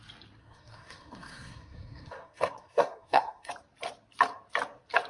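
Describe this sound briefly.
Raw chicken pieces with shallots, garlic and oil being mixed and tossed by hand in a steel bowl, making wet squelching sounds.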